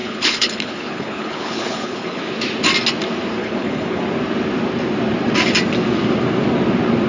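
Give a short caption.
Footballs fired from a Jugs machine smacking into a receiver's gloved hands.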